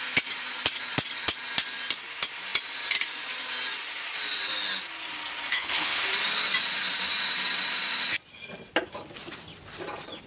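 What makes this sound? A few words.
hammer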